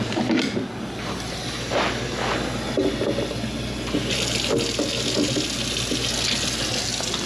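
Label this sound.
faucet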